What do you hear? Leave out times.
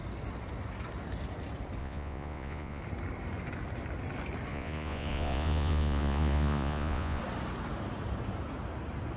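City traffic noise, a steady hum of road vehicles.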